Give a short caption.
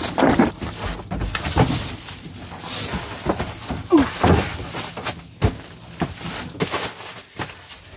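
Footsteps and a string of knocks and thumps as a bulky foil-insulated cover is carried and fitted in place inside a van.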